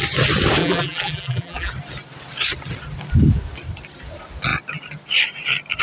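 Silk saree fabric swishing as it is lifted and spread out, loudest in the first second, followed by softer rustles and a low brush of cloth about halfway through.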